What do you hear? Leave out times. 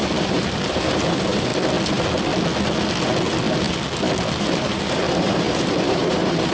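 Steady low hiss and rumble of background noise with a faint hum, even throughout, with no distinct events.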